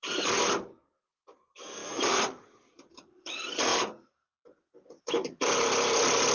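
Cordless drill running in short bursts, four brief runs and then a longer steady run of about a second and a half near the end, driving bolts into rivet nuts (nutserts) set in a truck hood.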